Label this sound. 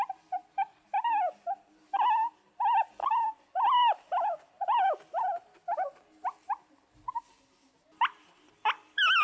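guinea pig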